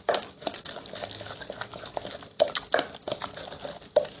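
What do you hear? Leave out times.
Wooden pestle working a wet chilli dipping sauce in an earthenware mortar: sharp knocks against the clay with squelching, stirring sounds between.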